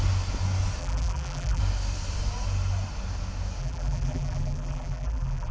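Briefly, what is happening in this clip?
Irish Rail 29000 class diesel multiple unit pulling out past the platform. Its diesel engines give a steady low drone.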